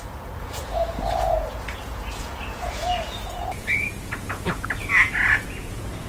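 Soft, low warbling animal calls, twice, then a quick run of higher chirps and clicks between about three and a half and five seconds in.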